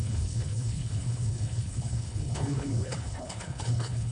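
Beef, chicken and shrimp sizzling on a hot teppanyaki griddle over a steady low hum. From about two and a half seconds in come several sharp clinks of the chef's metal spatulas against the steel plate.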